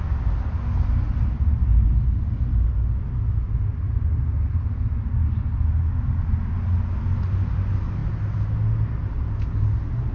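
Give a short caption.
Jaguar XK120's 3.4-litre straight-six idling with a steady low rumble.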